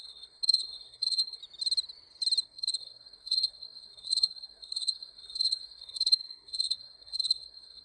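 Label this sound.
cricket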